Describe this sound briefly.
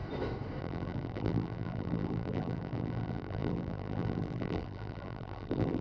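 JR Shikoku 5000 series Marine Liner electric train running at speed, heard from on board. There is a steady low hum and irregular clicks of the wheels over rail joints.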